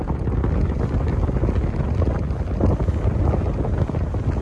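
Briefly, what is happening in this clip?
Strong wind buffeting the microphone aboard a sailing catamaran under way, a loud, gusty rumble over the rush of the boat moving through the water.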